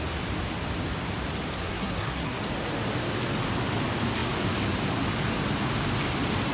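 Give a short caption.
Dunhinda Falls heard from the approach path.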